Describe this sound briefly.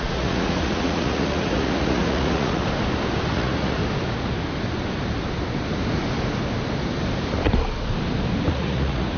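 Ocean surf breaking and washing over sandstone rocks, a steady rushing noise, with wind blowing on the microphone.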